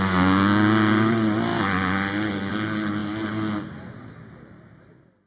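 An engine running at high revs with a slightly wavering pitch. It holds for about four seconds, then fades out.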